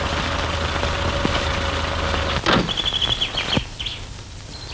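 A truck's door or tailboard bangs shut once, loudly, about two and a half seconds in, over a steady low hum on an old film soundtrack. Birds chirp after the bang.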